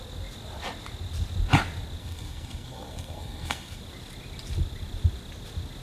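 Insects trilling on one steady high note, with three sharp clicks, the loudest about one and a half seconds in, and two soft low thumps near the end.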